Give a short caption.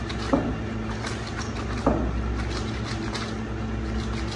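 Clothes being hand-washed in a plastic bucket of soapy water: cloth rubbed and squeezed between the hands.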